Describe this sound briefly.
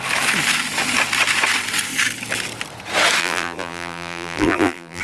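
Dry powdered Perma Edge edging mix poured from one plastic bucket into another.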